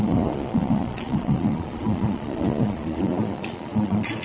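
VF600 automatic sausage filler running as it stuffs a large-calibre sausage: a steady rumble with a hum that pulses about twice a second, and a few sharp clicks.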